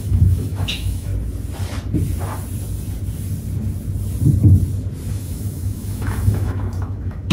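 A cloth rubbing over a household surface as it is wiped, in short scrubbing strokes. There is a soft knock a little past halfway and a sharp click near the end.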